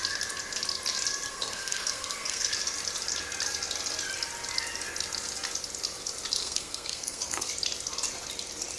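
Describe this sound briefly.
Chicken pakoras deep-frying in hot oil in a kadai, nearly done: a steady bubbling sizzle and crackle, with a few clinks of a steel slotted spoon against the pan as the pieces are turned and lifted out.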